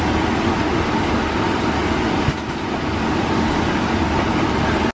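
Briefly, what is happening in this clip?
Steady airliner cabin noise in a Boeing 777-300ER: an even rush of air with a low hum beneath.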